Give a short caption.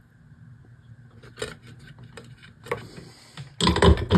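Small clicks, taps and rubbing from hands handling wire leads, a resistor, a soldering iron and a small plastic part on a tabletop, with a faint steady hum underneath.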